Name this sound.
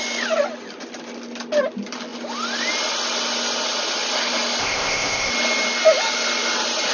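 electric motor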